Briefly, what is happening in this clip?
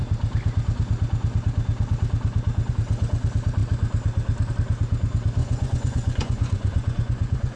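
Royal Enfield Meteor 350's single-cylinder engine idling with an even beat.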